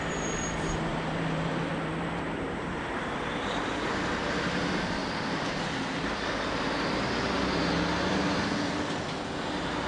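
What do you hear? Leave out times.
Diesel semi trucks passing close by, engines running under load with tyre and road noise, the engine note stepping up and down.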